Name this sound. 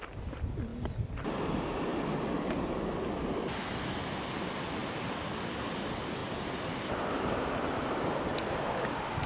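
weir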